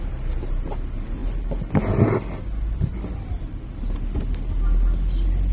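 Embroidery needle and stranded cotton thread being pulled through taut, heavy unbleached cotton canvas in a hoop while working buttonhole stitch. A sharp click a little past one and a half seconds in, then about half a second of rasping as the thread draws through the cloth, with faint ticks of needle and fingers on the fabric.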